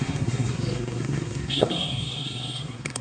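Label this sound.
truck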